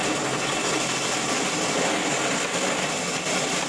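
Steady, loud mechanical noise with no breaks or distinct strikes, like running machinery.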